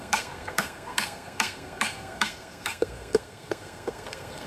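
A steady run of sharp knocks, about two and a half a second, like a tool or blade striking something hard. About three seconds in they give way to a few duller, lower knocks that thin out.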